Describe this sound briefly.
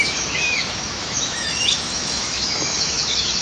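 Wild songbirds chirping and calling in woodland over a steady background hiss, the calls thickest in the first two-thirds.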